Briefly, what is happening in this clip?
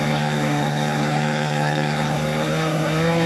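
Alpina A510 two-stroke petrol chainsaw cutting logs.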